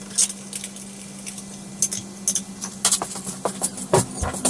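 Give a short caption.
Samurai 40cc two-stroke pit-bike engine being started.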